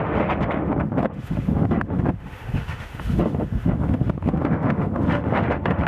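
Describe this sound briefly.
Wind buffeting the camera microphone: a loud, gusting rumble that dips briefly now and then.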